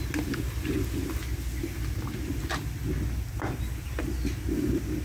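Metal ladle and tongs clinking and scraping against a steaming wok as food is stirred: a few scattered clinks, the sharpest about three and a half seconds in, over a low steady rumble.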